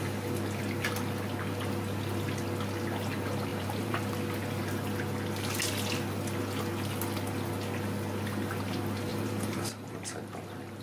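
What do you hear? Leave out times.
Hot melted duck fat poured from a plastic jug onto ground duck meat in a plastic crate, over a steady hum.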